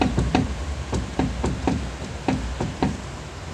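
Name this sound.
wheel bearing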